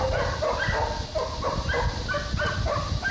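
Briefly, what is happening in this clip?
A pack of beagles baying on a rabbit's scent trail.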